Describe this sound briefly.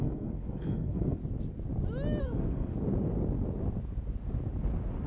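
Steady rushing wind buffeting the microphone of a camera carried in flight on a tandem paraglider.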